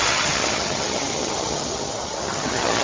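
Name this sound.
waves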